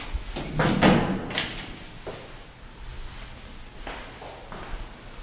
Elevator, Calea Victoriei 91
elevator, bucharest, exit to street